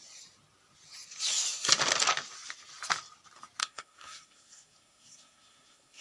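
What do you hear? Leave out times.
Sheets of handwritten paper notes being turned.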